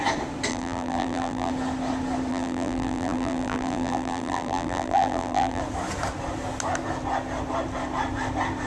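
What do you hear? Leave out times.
Rubbing and scattered light knocks of a camera being handled and moved around.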